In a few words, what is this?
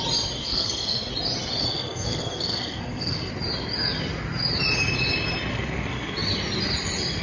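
birds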